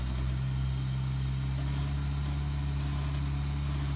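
Jeep Wrangler Rubicon's engine running steadily at low revs while the Jeep crawls up a granite rock ledge.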